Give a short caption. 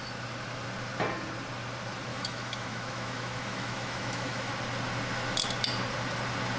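Kitchenware handled against a steady rushing background noise: a ladle and spoons clinking now and then on ceramic bowls.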